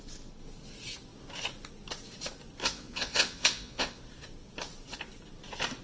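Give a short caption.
Sheets of paper rustling and crinkling as cut paper pieces are handled and pressed down to glue them.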